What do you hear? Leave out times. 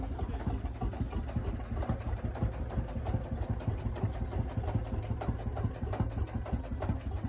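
Lanz Bulldog tractor's single-cylinder two-stroke hot-bulb engine running close by, a rapid, even knocking beat.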